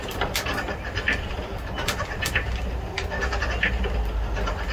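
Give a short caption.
Train destination roller blind being wound through.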